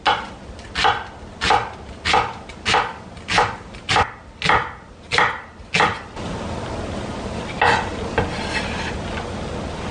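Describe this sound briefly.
Ceramic kitchen knife slicing green onion on a wooden cutting board.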